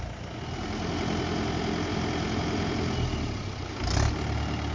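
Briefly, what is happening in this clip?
Diesel tractor engines running with a deep, steady rumble that shifts in tone and level a few times.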